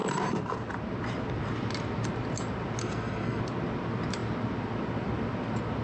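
Light metallic clicks and ticks of hand tools on the Arctic Cat 300 ATV engine's valve gear while the exhaust valve clearance is being set: a few scattered clicks over a steady low hum.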